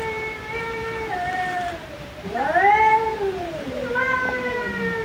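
Two cats caterwauling at each other in a face-off: long, drawn-out yowls that waver and slide up and down in pitch. One call dies away near the middle, and a new rising yowl starts at once and carries on to the end.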